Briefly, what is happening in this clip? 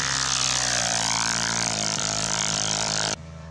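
Off-road rally motorcycle engine at full throttle, loud and close, its pitch sweeping as it passes.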